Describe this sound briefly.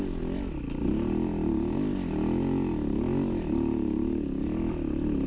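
Enduro dirt bike engine revving up and down constantly as it is ridden hard through snow.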